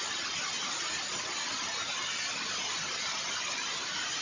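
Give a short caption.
Water pouring over a concrete dam spillway into the river: a steady, even rushing that does not change.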